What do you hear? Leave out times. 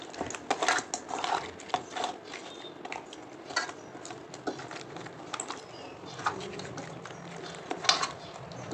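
Hand mixing hilsa fish pieces coated in wet mustard-spice paste in a stainless steel bowl.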